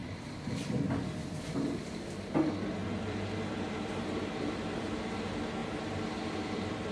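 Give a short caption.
Amsler machine-room-less traction elevator setting off.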